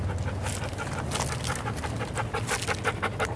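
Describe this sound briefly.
Dogs panting rapidly and steadily.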